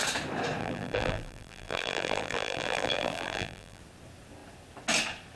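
Kitchen dishes and utensils being handled on a countertop: a sharp knock about a second in, then a stretch of scraping and clinking, like a spoon against a bowl, and one shorter knock near the end as a bowl is set down.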